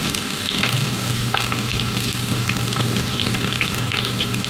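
Battered fish strips deep-frying in hot oil in a skillet: a steady sizzle with many small crackling pops.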